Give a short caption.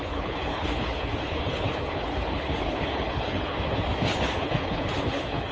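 Indian Railways ICF passenger coach running along the track through a ghat section: a steady rumble of wheels and bogie with frequent clicks and knocks.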